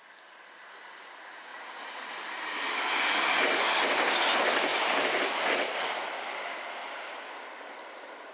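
Class 321 electric multiple unit passing through at speed on the adjacent track: wheel and rail noise builds over a few seconds, is loudest for about two seconds with a few clicks of wheels over rail joints, then fades away.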